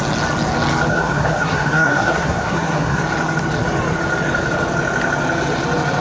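Single-engine World War II-era piston fighter plane flying overhead, its engine a steady drone with a constant whine.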